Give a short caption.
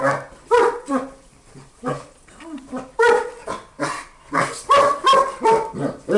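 A Leonberger dog vocalizing in a happy morning greeting.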